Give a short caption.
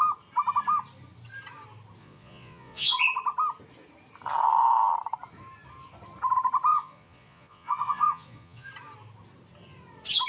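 Zebra dove cooing: repeated phrases, each a quick run of short staccato notes ending in a longer rounded coo.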